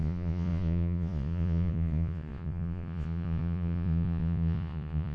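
Strong gusting wind buffeting the microphone: a deep rumble that swells and eases, with a fainter hiss of wind over the snow.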